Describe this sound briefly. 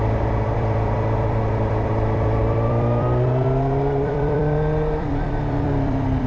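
Suzuki GSX-R1000 K2's inline-four engine under way, its revs climbing and falling several times as the throttle is opened and eased off.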